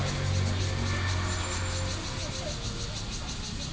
黎孝公園, Da’an Dist., Taipei City - Morning in the park
Group of elderly people doing aerobics, Falun Gong, Bird calls, Cicadas cry